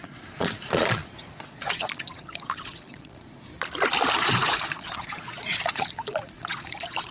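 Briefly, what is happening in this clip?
Sea water lapping and sloshing against the hull of a small outrigger boat.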